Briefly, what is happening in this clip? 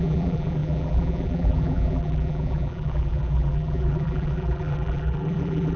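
Cabin drone of the Cessna 172S's four-cylinder Lycoming engine and propeller running steadily in flight.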